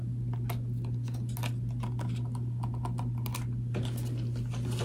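Light, irregular clicks and taps of long fingernails on a small cardboard box of Apple Pencil tips as it is opened and handled, over a steady low hum.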